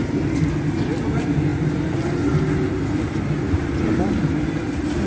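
Busy street ambience: indistinct voices of passers-by over a steady low rumble of traffic.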